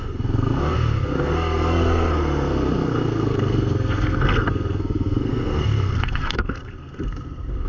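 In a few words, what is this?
ATV engine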